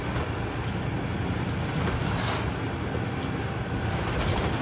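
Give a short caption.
Interior running sound of an Isuzu Erga Mio city bus, its inline-six diesel engine droning steadily as the bus cruises, with several brief knocks and rattles along the way.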